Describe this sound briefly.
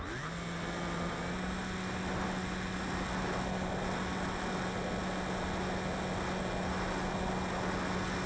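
Electric motor and propeller of a battery-powered radio-controlled model aircraft, heard from on board, droning at steady pitches that step with the throttle.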